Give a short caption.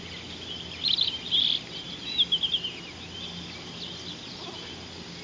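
Wild birds chirping and calling in a busy chorus of short, high, quick notes.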